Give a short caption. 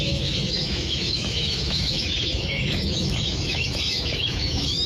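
Small birds chirping and singing in a continuous background chorus, with a low steady rumble underneath.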